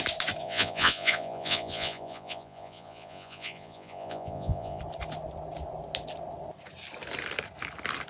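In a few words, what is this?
slime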